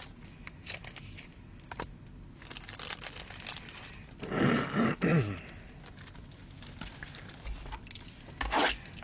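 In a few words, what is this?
plastic wrapper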